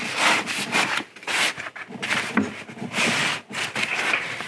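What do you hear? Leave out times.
Plastic sleeve and foam packing sheets rustling and scraping against a box as a wood-framed print is handled and packed away, in irregular rubs and scrapes throughout.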